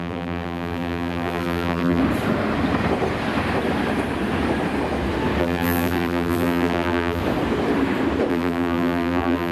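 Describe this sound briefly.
Nankai 1000 series electric train running along the track.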